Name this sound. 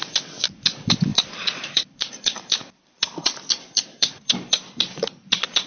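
clicking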